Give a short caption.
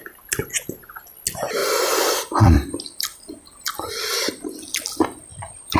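Close-up wet chewing and lip-smacking of a person eating rice and curry by hand, with many small clicks of the mouth and a few louder slurping sucks.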